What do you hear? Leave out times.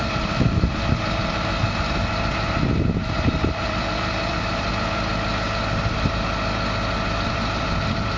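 Detroit 8.2-litre V8 diesel engine of a GMC TopKick truck idling steadily.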